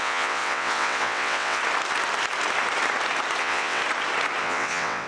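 A large audience applauding, a dense steady clapping that dies away near the end.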